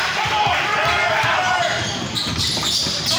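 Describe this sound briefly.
A basketball being dribbled and bouncing on a hard gym floor in a large echoing hall, under continuous chatter and calls from players and spectators.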